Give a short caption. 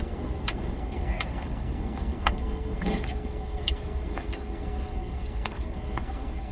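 Chewing and light clicks of a spoon and chopsticks against a stainless steel lunch container, over the steady low hum of the truck's idling engine.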